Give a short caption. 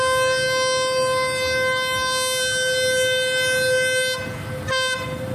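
Diesel locomotive horn sounding the crossing warning as the train approaches a level crossing.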